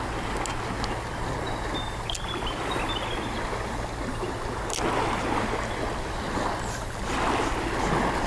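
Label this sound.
boat engine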